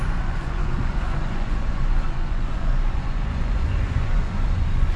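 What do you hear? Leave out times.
Car driving on a city street: a steady low rumble of engine and tyre noise.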